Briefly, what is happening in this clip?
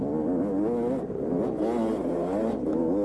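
Dirt bike engine heard from on board, revving up and down continually with the throttle as it rides a rough trail.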